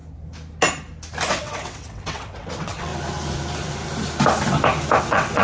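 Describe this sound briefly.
Large kitchen knife chopping red onion on a wooden cutting board.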